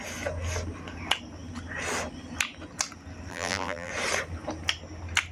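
Fingers mixing and gathering rice on a brass plate, rubbing and scraping against the metal in several short spells, with sharp wet clicks scattered between them.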